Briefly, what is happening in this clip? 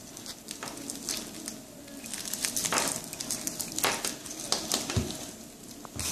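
Clear plastic protective film on a new wristwatch crinkling and crackling as the watch is handled, with scattered small clicks and taps.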